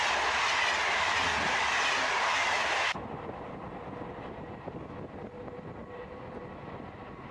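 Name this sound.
model train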